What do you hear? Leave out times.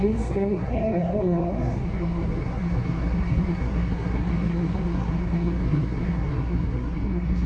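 Toronto Rocket subway car standing at a station platform, its onboard equipment giving a steady hum with a few thin tones.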